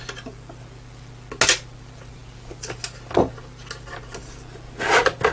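A light click, then a sharp snap about three and a half seconds in as a thin seal wire on an aluminium instrument case is cut and pulled free with side cutters. Near the end comes about a second of metal scraping as the aluminium lid slides off the case.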